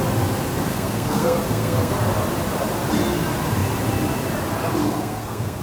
saarbrücken's soho. recorded after midnight, oct 18th, 2008.